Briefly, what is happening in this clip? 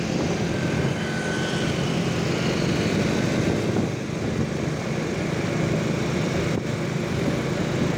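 Steady engine drone with road and wind noise, heard on board a vehicle moving along a city street, with other motorcycles and cars in the traffic around it.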